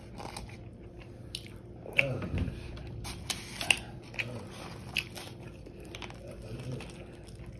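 A person biting into and chewing crispy air-fried chicken wings, with sharp, irregular crunches that are thickest in the middle of the stretch.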